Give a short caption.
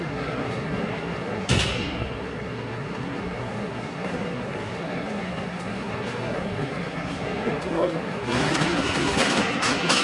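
Corridor ambience of indistinct voices and footsteps.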